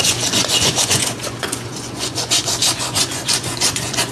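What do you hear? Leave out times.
Fillet knife slicing a striped bass fillet off the backbone, the blade scraping and rasping along the bones in quick short strokes.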